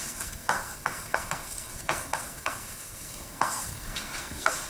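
Chalk writing on a chalkboard: about ten sharp taps as the chalk strikes the board, unevenly spaced, with faint scratching between.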